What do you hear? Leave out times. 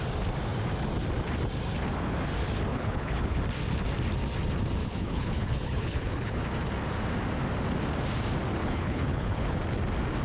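Sodi rental go-kart's engine running at speed on track, heard from the kart's own onboard camera, with heavy wind buffeting on the microphone; the noise stays loud and steady throughout.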